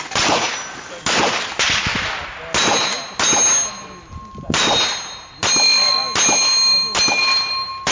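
Ten revolver shots fired at an uneven pace of about one a second, most of them followed by the clang of the hit steel spinner target, whose ringing tone carries on until the next shot.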